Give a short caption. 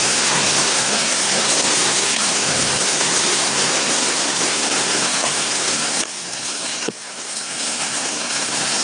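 Hailstorm: a dense, steady hiss of small hailstones pattering on paving, gravel and grass.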